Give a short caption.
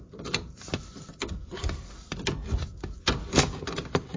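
A wrench working loose the brass water-supply fitting on a dishwasher's inlet valve: irregular metal clicks, knocks and scraping, with hand and tool handling noise.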